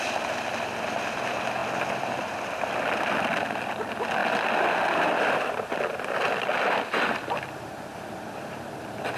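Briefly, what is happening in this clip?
Plastic feed bags rustling and chicken feed being poured into a galvanized metal feeder.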